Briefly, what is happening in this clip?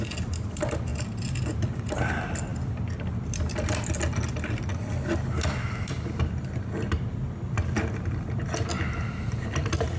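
Scattered light clicks and taps of small metal parts being handled as a guide scope's base is lined up and screwed onto a telescope's carrying handle, over a steady low hum.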